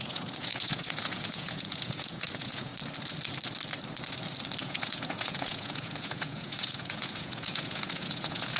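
Large bonfire of scrap wood burning hard, crackling with irregular sharp pops, a few each second, over a steady rush of flame.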